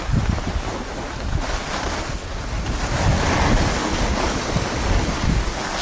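Wind buffeting the microphone of a camera carried by a moving skier, over the steady hiss and scrape of skis sliding on packed snow, which swells about three and a half seconds in.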